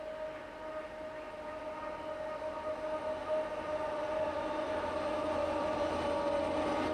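Amtrak F40PH diesel locomotives leading a passenger train approach and grow steadily louder, with a steady droning tone throughout.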